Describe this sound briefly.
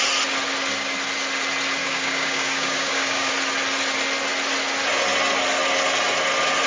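Kuhn SPV 15.1 DL self-propelled TMR feed mixer's cutter head milling silage and loading it into the mixing tub, a steady mechanical whirring and grinding. The sound changes abruptly a few times.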